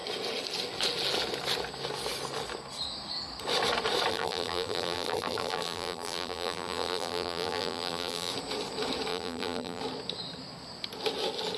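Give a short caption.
Scale RC rock crawler's electric motor and gear drivetrain whirring as it creeps over the rocks.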